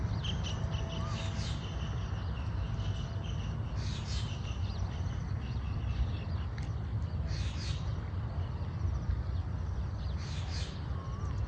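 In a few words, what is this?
birds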